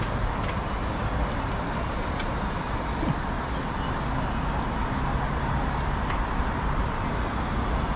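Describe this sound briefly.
Steady city traffic noise, a continuous low rumble of road vehicles, with a few faint clicks scattered through it.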